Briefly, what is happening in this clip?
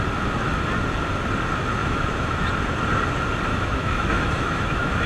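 Steady rush of river rapids.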